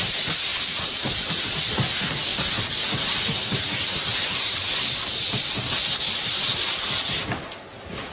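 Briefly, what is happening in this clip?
A chalkboard eraser rubbing chalk off a blackboard in quick, continuous back-and-forth strokes.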